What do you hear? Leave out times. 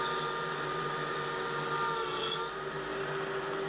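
Metal lathe running with an 18 mm drill bit fed from the tailstock, drilling through an aluminium collet under flood coolant: a steady, even whine from the spindle and cut.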